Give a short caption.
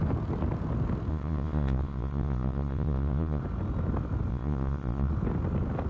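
Sport motorcycle engines running along at road speed under heavy wind buffeting on the microphone.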